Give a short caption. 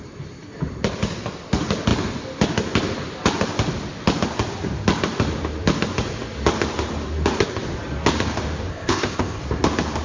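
Boxing gloves smacking focus mitts in quick combinations.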